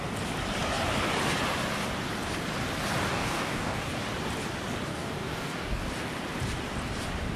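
Small surf waves washing up and drawing back on a sandy beach, swelling about a second in and again near three seconds, with wind rumbling on the microphone.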